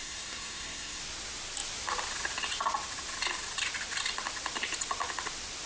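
A quick, irregular run of sharp clicks lasting about three and a half seconds, over a steady hiss with a faint high tone.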